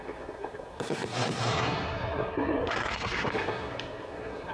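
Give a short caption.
Aerial fireworks display.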